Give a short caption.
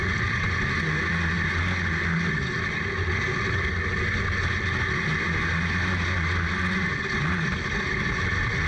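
Outlaw dirt kart engine at race pace, heard onboard: a loud, continuous run whose pitch rises and falls again and again as the throttle is worked around the oval.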